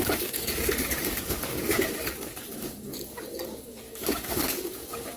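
Domestic birds calling with low cooing sounds, mixed with several knocks and a louder clatter about four seconds in.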